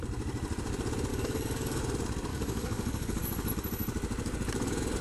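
Yamaha Grizzly 700 quad's single-cylinder engine running at steady low revs, with a fast, even pulse. The sound cuts off abruptly just before the end.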